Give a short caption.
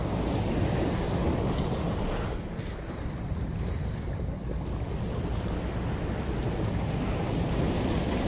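Wind buffeting the microphone over small waves washing and breaking against the rocks of a breakwater, a steady rush with no distinct events.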